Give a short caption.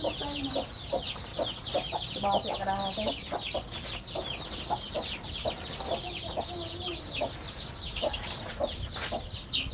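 A cage full of chicks peeping without a break, many quick, high, falling peeps overlapping, while adult chickens cluck now and then at a lower pitch.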